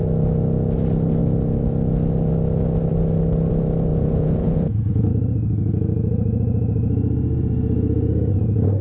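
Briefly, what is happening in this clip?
Indian Scout Sixty's V-twin engine and exhaust while riding.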